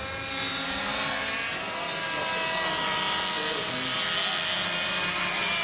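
Small RC model fun-fighter aircraft engine buzzing at high revs in flight, its pitch drifting as the plane moves about and falling near the end as it passes.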